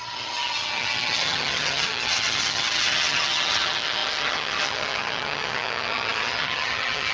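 Shok Jet radio-controlled model jet flying past, a steady whooshing rush that swells to its loudest about three and a half seconds in and then eases, with a sweeping shift in its tone as it goes by.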